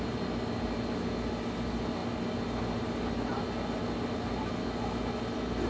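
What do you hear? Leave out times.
Steady mechanical hum with a low droning tone running under it, as from a running appliance motor.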